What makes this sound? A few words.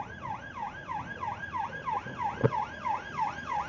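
ambulance siren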